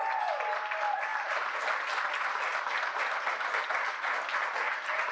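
Guests applauding, a dense steady patter of many hands clapping. Over it, one person calls out a long rising cheer that holds for about two seconds at the start.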